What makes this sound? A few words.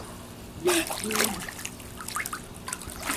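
swimming splashes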